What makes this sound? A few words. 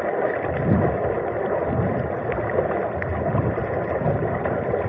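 water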